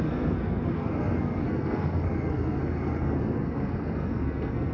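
Riding noise of a KTM 890 Adventure R at steady road speed: a constant rush of wind and road noise, with the parallel-twin engine running underneath.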